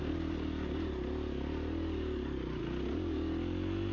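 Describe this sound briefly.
Dirt bike engine running on a rough trail.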